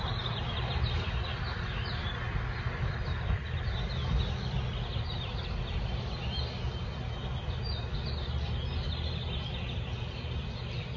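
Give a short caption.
Small birds chirping many times in quick short notes over a steady low rumble of street ambience.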